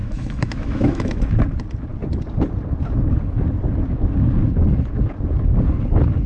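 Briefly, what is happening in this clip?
Wind buffeting a GoPro Max action camera's microphone as a mountain bike rides fast down a dirt trail: a loud, steady low rumble with many small clicks and knocks from the bike rattling over the ground.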